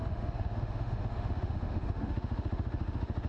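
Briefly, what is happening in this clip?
Single-cylinder engine of a KTM 690 Duke with an Akrapovic slip-on exhaust and decat bypass pipe, running at low, steady revs. The sound stays even, with no big revs.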